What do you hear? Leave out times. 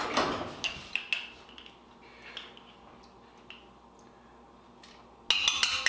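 Metal spoon scraping and clinking in a glass jar of sauerkraut as a spoonful is scooped out.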